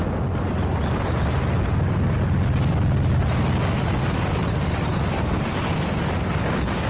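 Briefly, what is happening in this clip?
Wind buffeting the microphone on a moving motorcycle, over the steady low hum of its engine and the road.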